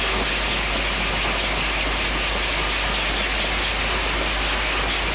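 Cap feeder running, sorting plastic bottle caps at over 500 a minute: a steady, dense rattle of caps against the stainless-steel bowl and track over a constant low hum.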